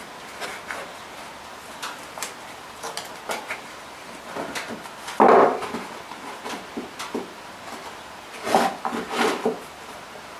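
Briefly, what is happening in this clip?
Yellow tape pulled off in short jerks and pressed onto a small wooden box, with light clicks and knocks of the box handled on a wooden workbench.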